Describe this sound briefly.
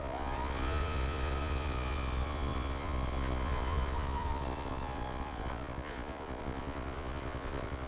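Motorcycle engine running as the bike rides slowly.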